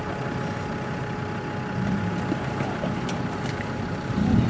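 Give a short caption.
Off-road SUV engines working at low speed over rocks.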